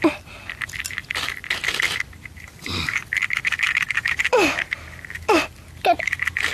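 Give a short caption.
Small plastic toy pieces clicking and rattling as they are picked up and set down, with short sharp clicks scattered through. Voices can be heard in the background.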